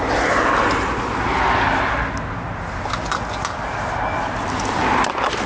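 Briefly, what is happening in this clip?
Scattered clicks, knocks and rustles of handling inside a Mercedes-Benz C220 coupé's cabin.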